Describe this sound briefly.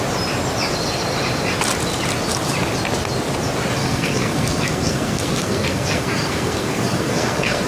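Small birds chirping again and again over a steady rush of wind and distant sea surf.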